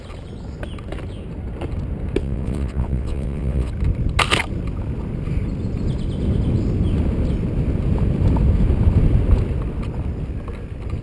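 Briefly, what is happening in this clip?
Mountain bike riding over a rough grassy forest track.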